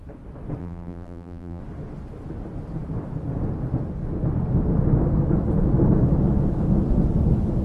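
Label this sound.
thunder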